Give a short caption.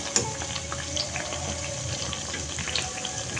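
Methi mathri (fried dough discs) deep-frying in medium-hot oil in a wok, a faint steady sizzle with fine crackles. They have puffed up and floated to the surface and are frying on toward brown.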